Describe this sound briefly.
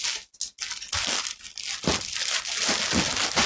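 Plastic packaging crinkling and rustling as a tied bundle of clothes is pulled open and unwrapped, with scattered sharper crackles.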